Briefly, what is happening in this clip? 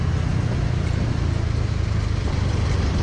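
Riding sound from a 2009 KYMCO Super 8 125 scooter: its single-cylinder four-stroke engine running under a heavy, steady low wind rumble on the camera microphone, amid city traffic.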